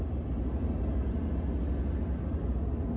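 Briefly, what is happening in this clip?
A 2001 Chevrolet Duramax LB7 6.6-litre V8 turbodiesel heard from inside the cab while the truck is driven under load, the turbo building boost: a steady, loud low drone of engine and road noise.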